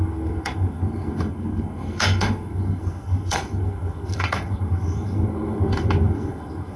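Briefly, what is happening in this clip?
Light plastic clicks and taps, about a dozen, several in quick pairs, as the small doors of an HO-scale plastic model locomotive shed are opened and closed by hand to test whether the glued hinges hold.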